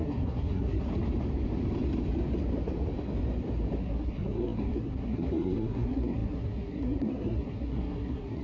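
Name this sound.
freight train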